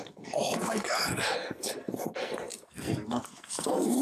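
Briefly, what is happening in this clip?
Sticks of a beaver lodge crunching and cracking.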